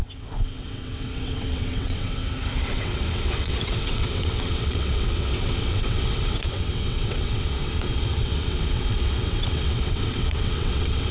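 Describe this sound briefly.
Steady low rumble of running HVAC machinery, with scattered light clicks and taps from metal tools being handled.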